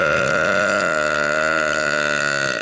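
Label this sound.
burp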